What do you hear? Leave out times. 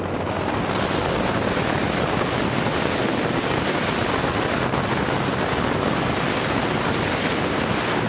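Wind rushing over the microphone at riding speed on a BMW S1000XR motorcycle, with the bike's inline-four engine running faintly underneath.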